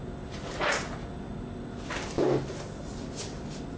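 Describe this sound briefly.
Paper being handled.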